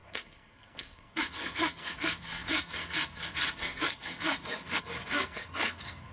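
Hand saw cutting through wood in quick back-and-forth strokes, about four a second. It starts about one and a half seconds in and stops shortly before the end.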